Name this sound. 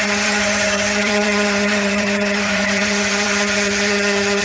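orbital sander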